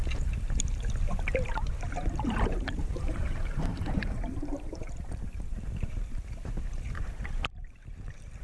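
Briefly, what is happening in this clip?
Water noise picked up by an underwater action camera while diving: a steady low rumble of water moving over the housing, with scattered small clicks and some gurgling.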